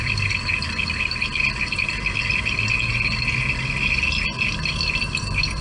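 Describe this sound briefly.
Liquid swirled round a glass conical flask as hydrochloric acid drips in from a burette.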